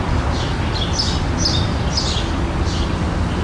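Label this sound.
pen writing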